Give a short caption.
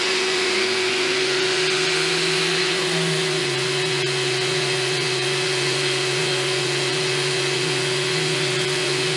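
Random orbital sander starting up and running steadily while sanding the wood of a box.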